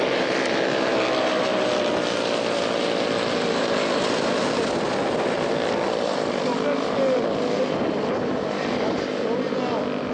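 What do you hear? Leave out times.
Several minimidget race cars' small engines running together, a steady buzz whose pitch keeps rising and falling as the cars accelerate and lift through the turns.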